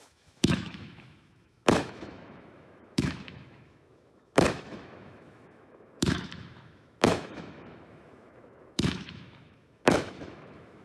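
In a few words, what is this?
firework cake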